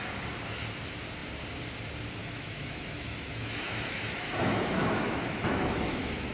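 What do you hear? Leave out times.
A fully hydraulic closed-die forging hammer striking hot steel.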